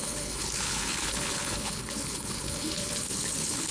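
Chicken nuggets sizzling and crackling in hot sunflower oil in a frying pan as more are laid in one by one: a steady hiss with scattered pops.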